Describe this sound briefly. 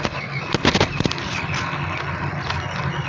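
A handheld phone knocking and clattering as it is fumbled and nearly dropped during a ride.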